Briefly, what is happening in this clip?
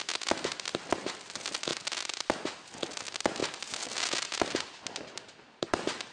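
Klasek Šašek (Clown) 49-shot, 20 mm fireworks battery firing.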